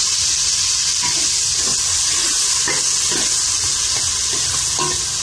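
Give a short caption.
Garlic, onion and tomatoes sizzling steadily in oil and fish sauce in an aluminium pot.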